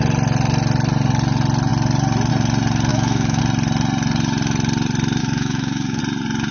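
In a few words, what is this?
power tiller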